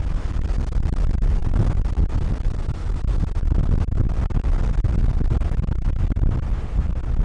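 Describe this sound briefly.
Strong wind buffeting the microphone, loud and deep, over the hiss of surf on the beach.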